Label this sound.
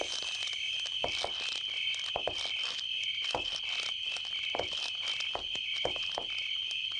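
insects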